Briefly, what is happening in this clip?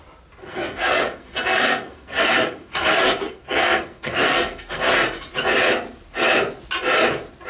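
Pole lathe turning.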